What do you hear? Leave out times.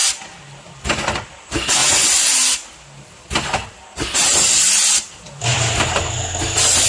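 Vertical form-fill-seal powder packing machine running its bagging cycle.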